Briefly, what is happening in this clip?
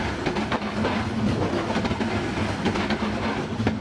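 Humsafar Express passenger coaches running past on the adjacent track, their wheels clattering repeatedly over rail joints and points, with a steady low hum underneath.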